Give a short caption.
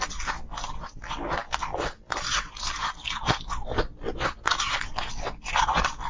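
Close-miked crunching and chewing of frosty ice: bite after bite into brittle ice, a dense run of crackly crunches in quick succession.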